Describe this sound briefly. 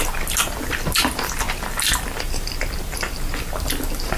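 Close-up chewing by two people eating very tender braised pork tail with white rice, with many short, irregular mouth clicks.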